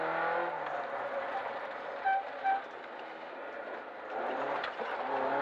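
Rally car engine at full throttle, heard from inside the stripped-out cabin, its note climbing under acceleration over steady tyre and road roar. Two short beeps sound about midway, and near the end the revs drop off and then climb again as the driver lifts and gets back on the power.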